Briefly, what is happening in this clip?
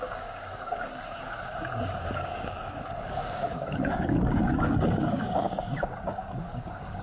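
Scuba divers breathing through regulators, heard underwater through a camera housing: swells of exhaled bubbles gurgling.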